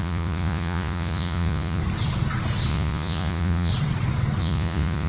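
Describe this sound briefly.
Birds chirping in the surrounding trees: many short, high chirps, each falling in pitch, repeated throughout over a steady low rumble.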